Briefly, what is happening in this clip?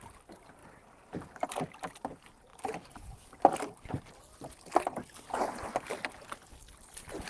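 Small boat being worked on a river, a bamboo pole dipping into the water: irregular splashes and knocks of water against the hull, coming in scattered bursts.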